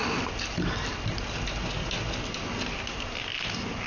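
A few faint clicks and scrapes of a hex key turning the clamping screws of a plastic pulley, tightening it onto metal conduit. The clearest click comes about a second in and another near the end.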